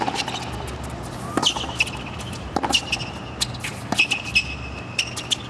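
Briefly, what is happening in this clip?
Tennis rally on a hard court.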